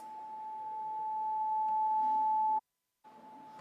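Microphone feedback through a church PA system: one steady high-pitched whistle that grows steadily louder, cuts off abruptly about three-quarters of the way through, and returns fainter after a short gap of silence.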